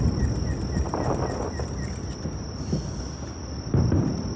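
Distant fireworks: a crackle of small bursts in the first two seconds, then a single sharp boom about four seconds in with a short echo, over a steady high-pitched insect trill.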